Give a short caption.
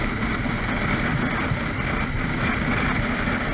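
Onboard sound of a motorcycle being ridden.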